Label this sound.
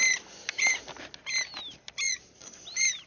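rowboat oarlock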